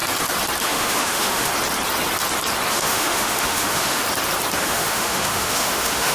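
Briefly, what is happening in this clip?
Steady rain played as sleep noise: an even, continuous hiss with scattered sharp ticks of individual drops.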